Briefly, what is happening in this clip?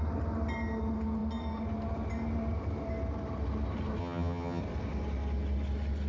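Double-stack container train hauled by GE AC44i diesel-electric locomotives, its engine rumble growing steadily louder as it approaches.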